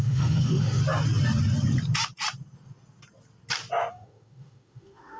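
A loud low rumble for about two seconds, then a dog barking twice, a little after two seconds and near four seconds.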